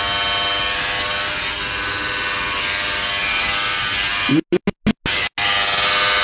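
Electric hair clippers running with a steady buzz as they shave a head down to the scalp. The sound cuts out completely several times in quick succession about four seconds in, then the buzz resumes.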